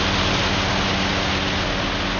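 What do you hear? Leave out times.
Steady drone of an aircraft's engine and propeller or rotor, loud and close, as heard aboard the aircraft.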